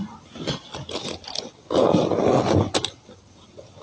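Hands handling a leather handbag: light rustling and small clicks from its fittings, then a rasping rustle lasting about a second, starting about two seconds in and ending with a couple of sharp clicks.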